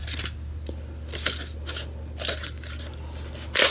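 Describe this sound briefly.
Airsoft gun firing indoors.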